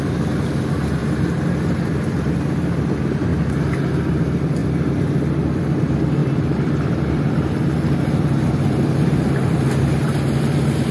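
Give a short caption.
Boat engine running with a steady low rumble and hum.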